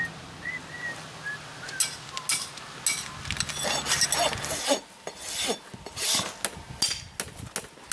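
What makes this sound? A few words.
drill press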